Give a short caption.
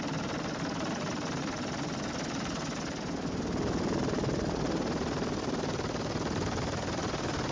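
Helicopter rotor and engine running steadily, heard from on board: a dense, even drone with the rotor's rapid beat underneath.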